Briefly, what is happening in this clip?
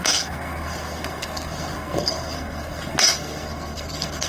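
Rusty steel pliers worked open and closed by hand, their jaws clicking shut.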